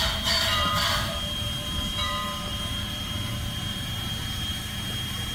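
Steam locomotive No. 89's bell ringing about twice a second as the engine backs up, stopping after about a second and a half. The low running rumble of the slowly moving locomotive carries on after the bell stops.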